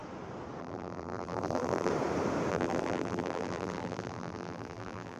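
Waves washing onto the beach, mixed with wind buffeting the microphone in a stiff breeze; the rush of noise swells about one and a half seconds in and dies back again.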